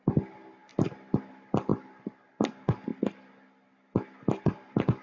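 Stylus tapping and clicking on a pen tablet or touchscreen while drawing: an irregular run of short, sharp taps, some in quick clusters, over a faint steady electrical hum.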